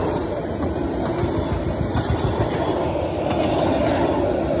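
Vietnam Railways passenger coaches rolling past close by: a steady loud rumble of steel wheels on the rails, with scattered clicks.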